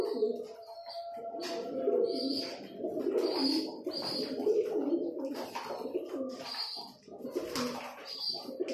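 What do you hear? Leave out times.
Flock of domestic pigeons cooing over one another almost without a break, with short clicks of beaks pecking seed from a plastic feeding tray.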